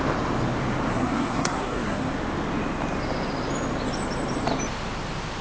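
Steady outdoor background hiss and low rumble, with a bird chirping briefly about three and a half seconds in.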